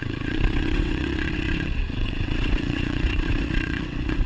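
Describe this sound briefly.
Motorcycle engine running continuously, its note dipping briefly a few times, with rattling and clatter over it.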